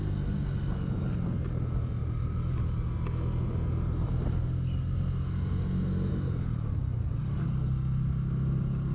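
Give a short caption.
A small motorcycle's engine running while riding, its note rising and falling several times as the rider accelerates and eases off.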